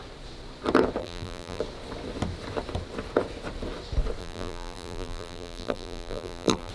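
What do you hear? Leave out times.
Scattered light clicks and knocks of hands working on a camper van's curtain rail fittings: the plastic end cap and screws being put back into the rail.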